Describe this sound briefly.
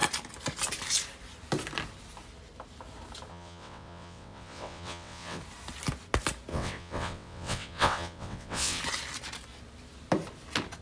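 A long knife spreading and scraping frosting around a layer cake: scattered soft scrapes, light clicks and taps of the blade.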